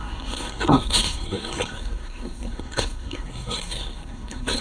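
Close-up eating sounds: biting and chewing food, with one sharp crunch about a second in and a few smaller crunches and wet mouth clicks after it.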